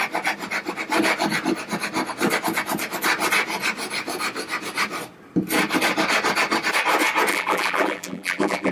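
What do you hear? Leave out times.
A new wooden piece being shaped by hand with a file and sandpaper.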